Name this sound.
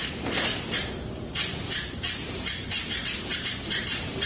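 spray gun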